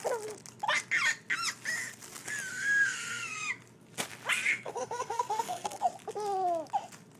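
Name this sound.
baby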